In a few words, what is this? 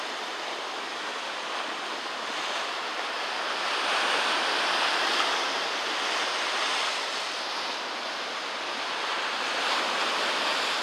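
sea waves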